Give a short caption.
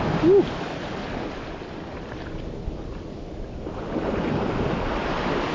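Surf washing up over the wet sand in swells, with wind on the microphone.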